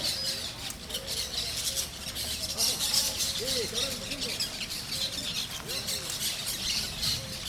Orilla del Magdalena, Mompós, Bolívar, Colombia - Areneros
Un grupo de tres hombres sin camisa cargan a pala una volqueta con arena y piedra de río que fue extraída del Magdalena. Una de las barca que sirven para recoger la arena, espera en la orilla.